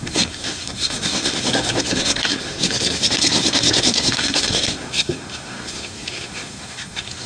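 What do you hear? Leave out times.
A burnishing tool rubbed hard back and forth over the back of a Citrasolv-soaked laser print laid face down on cotton drop cloth: a soft, dry scratchy rasp of many short strokes.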